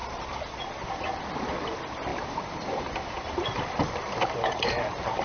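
Sailboat under way: a steady, fairly quiet rush of water along the hull mixed with wind noise.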